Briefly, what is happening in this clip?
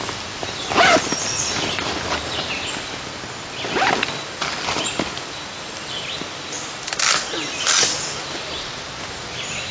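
Camping gear being handled in a backpack: scattered rustles and scrapes.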